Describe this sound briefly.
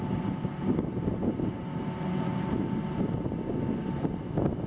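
Loud, steady machine noise of an ag plane being loaded from a tender truck's auger.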